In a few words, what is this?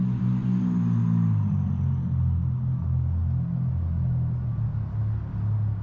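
traffic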